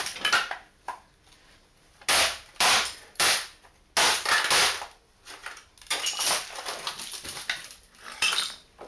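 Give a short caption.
Hammer blows smashing an HP LCD monitor's plastic housing, glass and metal frame.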